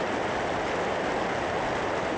瑞美村, Rueisuei Township - Stream
On the embankment, Stream, The sound of water
Zoom H2n MS+ XY
Rueisuei Township, 河堤便道